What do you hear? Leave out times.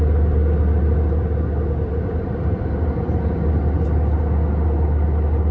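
Steady jet airliner cabin noise at cruise: engine and airflow roar with a strong deep drone.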